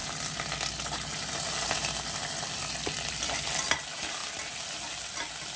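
Chopped onions sizzling as they hit hot sesame oil in a pressure cooker, then stirred with a steel ladle: a steady frying hiss, louder in the middle, with a few sharp clicks of the ladle against the pot.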